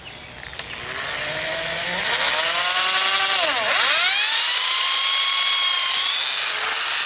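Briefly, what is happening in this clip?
Handheld electric drill boring into a piece of hickory clamped in a bench vise.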